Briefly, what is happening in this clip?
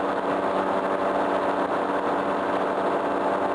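Tandem paramotor trike's engine and propeller running steadily in flight: a loud, constant drone that holds one pitch throughout.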